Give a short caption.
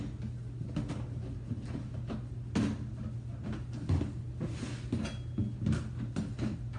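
Cleaning a hooded plastic cat litter box: the plastic hood knocks and clatters as it is handled and lifted off, and a metal scoop scrapes and rustles through the litter.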